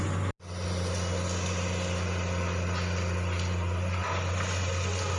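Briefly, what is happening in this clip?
Komatsu long-reach excavator's diesel engine running steadily under work, a deep constant drone.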